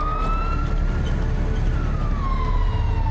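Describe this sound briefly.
Fire engine siren wailing.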